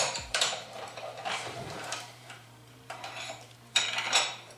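Steel vice grips and a bench vise being handled on a steel welding table: a run of sharp metal clinks and knocks, the loudest about four seconds in.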